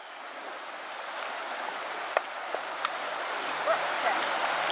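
Shallow creek riffle running: a steady rush of moving water that fades in over the first seconds and grows louder, with a few faint clicks around the middle.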